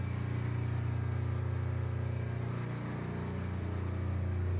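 Home generator set's small engine running steadily, just restarted after an oil change. Its note sags and wavers briefly about three seconds in, then steadies again.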